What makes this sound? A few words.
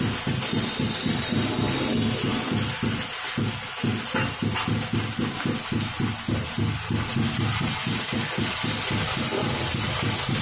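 frying food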